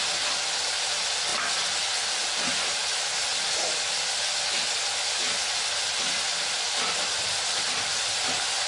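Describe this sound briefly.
Sliced onion, tomato and green chillies frying in oil in a kadai.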